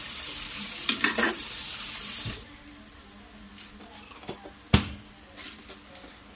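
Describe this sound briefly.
Water running from a tap.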